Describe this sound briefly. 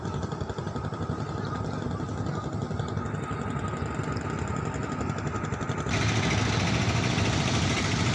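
Boat engine running steadily.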